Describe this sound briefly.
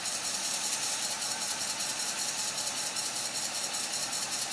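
Wood lathe running with a beading tool cutting a small bead into the face of a spinning hardwood piece: a steady hiss of the cut over the lathe's running.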